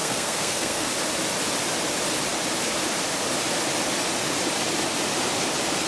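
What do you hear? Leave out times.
Waterfall cascading down a rocky stream bed over boulders: a steady, unbroken rush of falling and splashing water.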